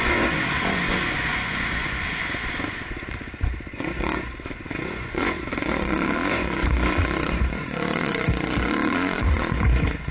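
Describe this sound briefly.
Off-road dirt bike engine revving up and down under load as it is ridden over rough ground, with frequent knocks and clatter from the bike hitting rocks and ruts.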